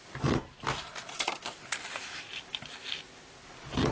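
Handheld paper corner punch pressed down on a strip of designer paper, a sharp click about half a second in as it cuts a corner, then smaller clicks and light paper rustling as the strip is moved, and another sharp punch click near the end.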